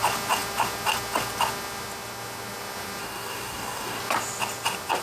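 Two quick runs of light ticks, about four a second: seven over the first second and a half, then five more from about four seconds in. Under them runs a steady electrical hum.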